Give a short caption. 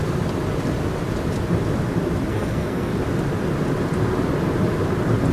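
Nissan NV200 van driving heard from inside the cabin: steady engine and road rumble.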